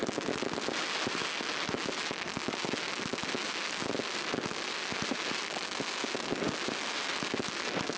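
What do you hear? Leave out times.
Consumer firework cakes firing in quick succession: a continuous, dense crackling and popping of launched shots and bursting crackling stars, with no pause.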